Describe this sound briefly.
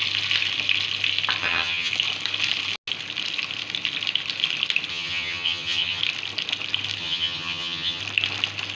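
A large pot of fish soup boiling hard, a steady seething, bubbling hiss, with a steady low hum underneath.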